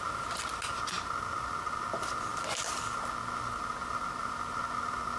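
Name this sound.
soup cup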